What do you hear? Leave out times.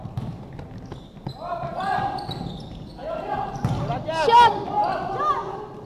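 Basketball players shouting and calling out over each other in a gym, with a ball bouncing on the hardwood court now and then.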